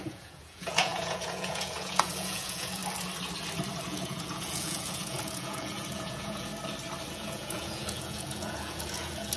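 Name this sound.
water tap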